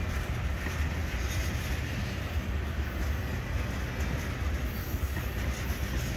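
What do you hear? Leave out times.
Freight cars rolling past close by.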